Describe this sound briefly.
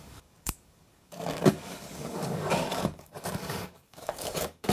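Irregular handling noises.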